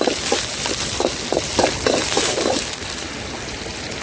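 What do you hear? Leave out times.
Frying in hot oil in an aluminium kadai over a wood fire.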